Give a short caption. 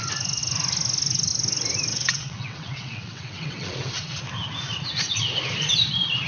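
Birdsong.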